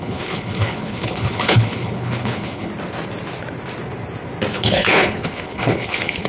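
A plastic courier mailer bag rustling and crinkling as it is cut open with scissors and the cut strip pulled off, with a few sharp clicks, the loudest about five seconds in.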